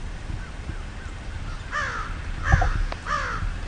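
A crow cawing three times in quick succession from about two seconds in, after a few fainter calls. A low thump and a sharp click come between the caws.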